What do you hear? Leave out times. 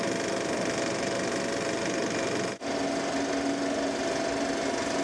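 Century 35mm film projector running, a steady mechanical clatter of its intermittent and film drive.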